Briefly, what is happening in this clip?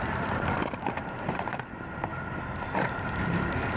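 Plastic Blu-ray cases clicking and clacking against one another as they are shuffled through and picked up from a bin, in irregular sharp knocks, over a steady faint hum.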